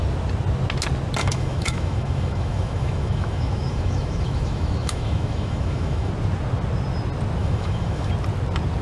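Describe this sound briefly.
Hand-worked jack-style fence post puller clicking and clanking at irregular intervals as it is pumped to lift a wooden fence post. Birds chirp in the background over a steady low outdoor rumble.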